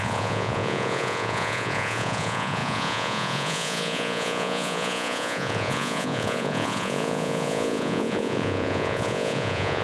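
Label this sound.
truck engine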